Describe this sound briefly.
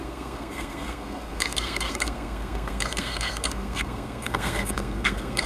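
Camera lens autofocus motor whirring in four short bursts as it hunts and fails to lock focus on a close-up subject.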